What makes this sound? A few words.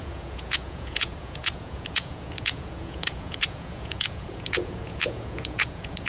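stone on bone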